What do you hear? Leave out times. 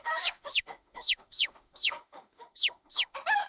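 A string of different animal calls, cut one after another.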